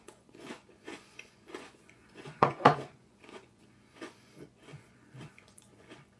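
Sugar Cookie Toast Crunch cereal squares being chewed: crisp crunches about two a second, loudest about two and a half seconds in, then softer toward the end.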